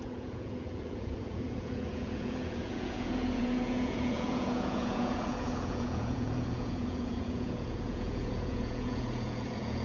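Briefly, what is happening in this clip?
Class 170 Turbostar diesel multiple unit running along the platform with a steady low rumble.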